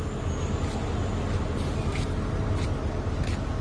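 City bus running close by: a steady low engine rumble.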